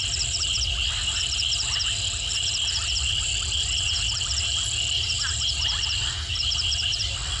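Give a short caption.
Night chorus of crickets and other insects.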